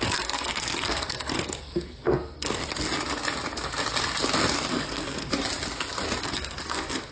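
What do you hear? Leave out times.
Plastic wrapper of a 1985 Topps baseball card rack pack crinkling as it is torn open and handled.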